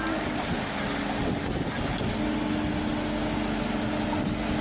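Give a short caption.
An amphibious backhoe dredger's engine runs steadily while its excavator arm digs and swings. It gives a two-note hum that fades in and out, over heavy wind buffeting on the microphone.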